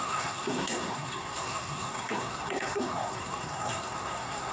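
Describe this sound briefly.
Hilsa fish heads and tails frying in oil and spice paste in a non-stick wok: a steady sizzle, with a few short clicks of a utensil against the pan.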